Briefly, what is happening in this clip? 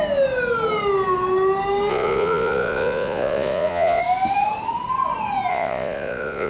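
Vehicle siren wailing.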